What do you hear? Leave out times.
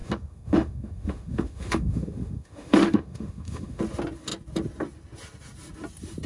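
Oil pan being worked out from under the engine: irregular clunks and scraping of the pan against the surrounding parts.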